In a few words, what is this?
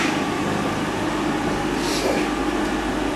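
background noise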